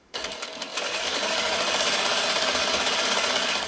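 Juki straight-stitch sewing machine stitching a seam through cotton patchwork pieces. It starts about a third of a second in, runs slower for a moment, then at a steady fast speed for about three seconds, and stops just before the end.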